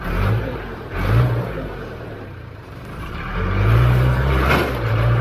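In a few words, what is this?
diesel engine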